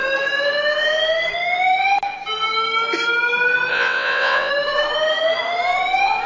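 Building alarm sounding a repeating slow rising whoop: each tone climbs steadily in pitch for about four seconds, then drops back and starts over.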